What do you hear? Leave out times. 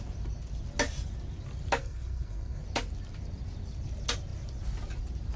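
Water poured from a plastic bottle onto raw rice in a small metal pot.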